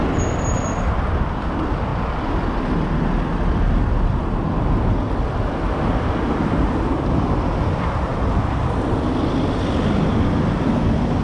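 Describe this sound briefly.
Steady city street traffic noise, vehicles passing with a continuous low rumble that swells and fades gently.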